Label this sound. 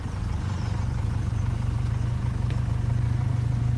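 engine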